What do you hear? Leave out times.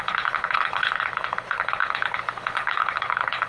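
Typing on a lubed TX66 custom mechanical keyboard: fast, continuous keystrokes with a few brief pauses.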